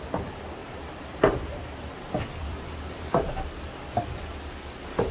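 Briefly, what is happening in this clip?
Footsteps climbing steep wooden stairs.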